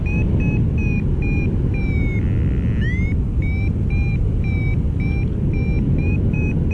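Paragliding variometer beeping at about three short, high beeps a second, the climb tone that signals rising in a thermal. The beeping breaks off briefly about two and a half seconds in and comes back with a rising sweep. Under it is heavy, steady wind rush on the microphone from the flight.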